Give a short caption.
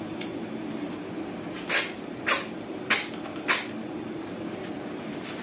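Short, sharp sucking slurps of freshwater snails (ghungi) being sucked out of their shells while eating by hand. There are seven in all.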